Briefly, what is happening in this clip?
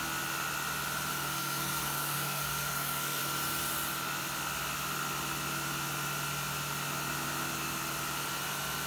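Belt grinder's motor running steadily with a polishing-wheel attachment on its shaft, a knife blade being pressed against the wheel for sharpening and polishing. A rubbing hiss comes and goes over the steady hum as the blade touches the wheel.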